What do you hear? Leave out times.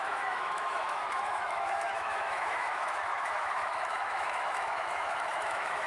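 Arena crowd at a lucha libre match shouting and cheering, many voices overlapping in a loud, steady din.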